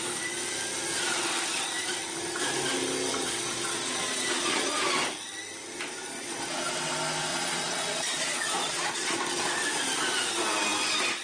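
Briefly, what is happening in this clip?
Philips 1000 W stainless-steel centrifugal juicer switching on abruptly and running, its spinning blade grinding fruit pressed down the feed chute.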